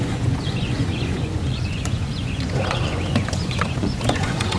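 Raindrops tapping on an uncovered action camera: irregular light taps over a steady hiss, with a few faint high chirps.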